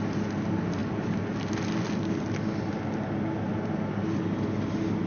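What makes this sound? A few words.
plastic packaging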